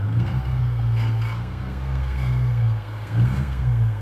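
Off-road rock crawler's engine running at low revs while it crawls down over boulders, its pitch shifting slightly with the throttle; the level dips briefly near the end and then a short burst of throttle follows.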